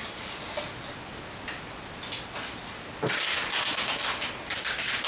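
Plastic candy wrapper crinkling: a few faint ticks, then a quick run of crackles starting about two and a half seconds in.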